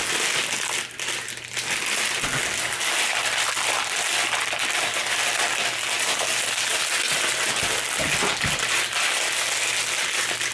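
Clear plastic bag crinkling and crackling continuously as it is handled and pulled open by hand to unwrap a small part; the crinkling stops about a second before the end.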